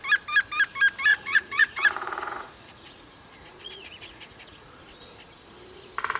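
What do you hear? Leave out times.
European green woodpecker giving its yaffle.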